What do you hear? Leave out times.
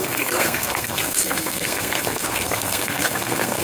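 Fish curry of snakehead with cauliflower, potato and tomato simmering in a black karahi, bubbling steadily.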